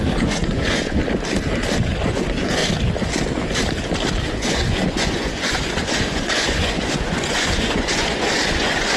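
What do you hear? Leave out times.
Footsteps crunching and rustling through dry fallen oak leaves and pine straw, a steady run of irregular crackles.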